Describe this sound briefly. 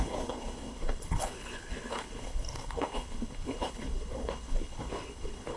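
Close-miked chewing and biting of a Valrhona chocolate financier: a steady, irregular run of small mouth clicks and smacks.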